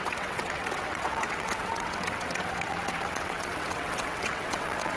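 Football stadium crowd applauding their team after the final whistle, a steady mass of clapping with sharp hand claps close by standing out from it.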